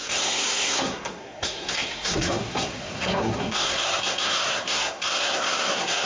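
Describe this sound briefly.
Automated assembly machine cycling: repeated sharp clicks and knocks of its actuators, with bursts of compressed-air hiss.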